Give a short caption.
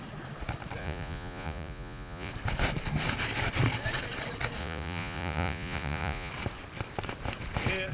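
Small waves washing in at the water's edge, with wind rumbling on the microphone and swelling louder a few times.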